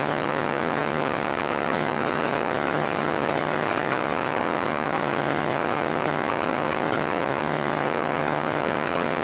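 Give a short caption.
Steady rushing of a large waterfall, Nevada Fall, heard close up as a loud, even wash of water noise without a break.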